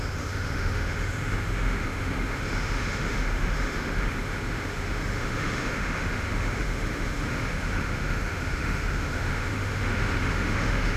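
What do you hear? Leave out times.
Motorcycle riding along a lane.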